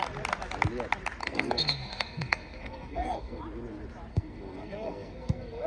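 Hands clapping quickly and evenly, about five claps a second, in celebration of a goal, dying out after about two and a half seconds; men's voices call out across the pitch after that.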